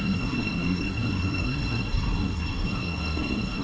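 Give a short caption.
A Thameslink Class 700 electric multiple unit arriving and running slowly along the platform.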